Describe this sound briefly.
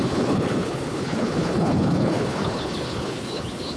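Wind gusting over the microphone with the wash of surf behind it, rising and falling in slow swells.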